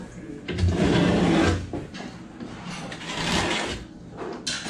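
Knife blade scraping paint from the ceiling around a bathroom exhaust fan's cover, in several rasping strokes about a second long.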